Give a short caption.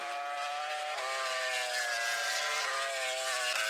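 MotoGP racing motorcycle engines at high revs on the track. The pitch climbs and drops again and again as the riders change gear.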